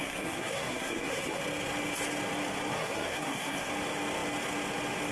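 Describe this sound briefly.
Steady cockpit noise inside a Boeing 727: an even rush of air with a constant low hum and fainter steady tones, plus a couple of faint clicks.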